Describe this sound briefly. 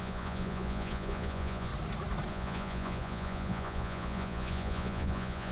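Heavy rain falling steadily, with a low rumble underneath and scattered drops ticking on the window glass.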